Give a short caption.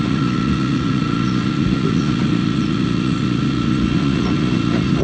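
Corded circular saw running and cutting through two-by-six lumber, loud and steady.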